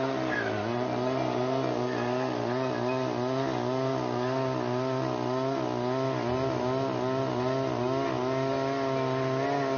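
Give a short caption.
A power tool running continuously.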